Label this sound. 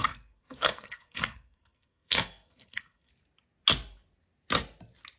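slime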